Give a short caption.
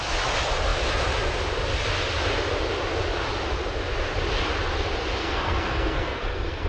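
Boeing 737-800 freighter's twin CFM56 turbofan engines running during the landing roll just after touchdown, a loud broad rushing noise.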